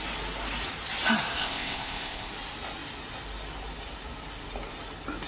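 Hot butter-and-golden-syrup toffee in a saucepan hissing and sizzling as cream is stirred into it with a wooden spoon, turning it into toffee sauce. The hiss is loudest at first and slowly dies down.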